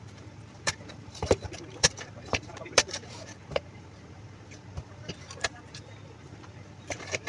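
Sharp plastic clicks and light knocks as PC case fans' plastic frames and their cable connectors are handled, irregular and spaced out, with a quicker run of clicks near the end.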